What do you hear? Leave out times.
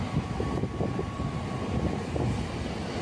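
Tokaido Shinkansen trainset pulling into the station, with a steady rush of wheels and air as the cars slide past.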